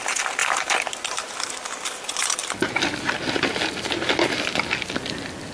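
Cardboard packaging insert being worked out of a box, then a small plastic bag handled: irregular rustles, scrapes and light knocks, with crinkling of the bag.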